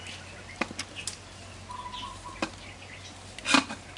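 A stainless-steel cooking pot being set on a wood fire and its lid handled: a few light clicks, then a louder metal knock about three-quarters of the way in. Birds chirp faintly in the background.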